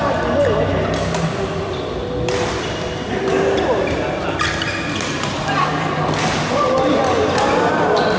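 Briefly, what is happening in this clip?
Badminton rally: a string of sharp racket strikes on the shuttlecock, with players' footsteps on the court and voices in the background.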